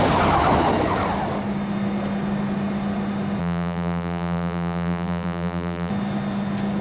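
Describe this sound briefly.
Electric multiple-unit train rushing through a station at speed, with a wavering electric whine.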